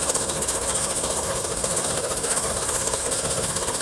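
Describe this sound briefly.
Mahindra 275 TU XP Plus tractor's three-cylinder diesel engine running steadily under load with a rapid, even clatter while pulling a cultivator.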